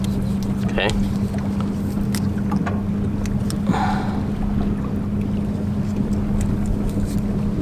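A steady low motor hum over a rumbling background. A brief higher-pitched sound comes about three and a half seconds in.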